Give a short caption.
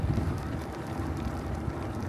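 Bicycle ride heard from on the bike: steady rumble of tyres rolling on the road, with wind on the microphone and a few light knocks from bumps.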